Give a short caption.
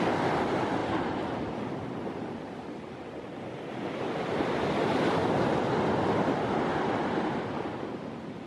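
Small waves breaking and washing up a pebble-strewn sand beach.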